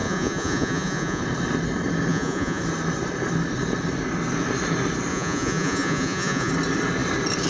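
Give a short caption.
Gas burner of a homemade foundry furnace firing steadily with a dense rushing sound while it heats a crucible to melt aluminium.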